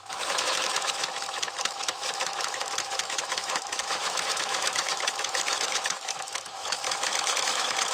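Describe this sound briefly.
Electric sewing machine stitching through fabric, a fast even needle clatter over its motor hum.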